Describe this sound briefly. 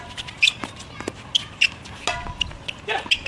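A tennis rally on a hard court: the ball is struck and bounces in a string of sharp knocks, with short squeaks from the players' shoes.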